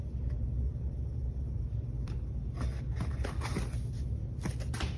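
A cardboard gift box and its foam insert being handled and pulled open: scattered crisp rustles, scrapes and small clicks, growing busier toward the end, the sharpest one about four and a half seconds in.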